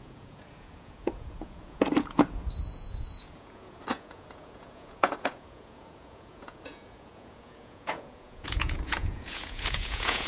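A portable induction hob gives one short high beep, with clinks of a stainless steel pot and lid on the hob just before it and a few more clicks after. Near the end a plastic bag crinkles and rustles as it is handled.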